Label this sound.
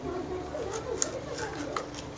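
palm fruit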